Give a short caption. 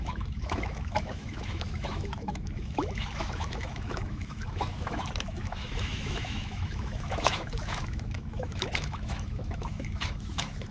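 Steady low rumble of wind and lake water at a rocky shore, with scattered light clicks and ticks.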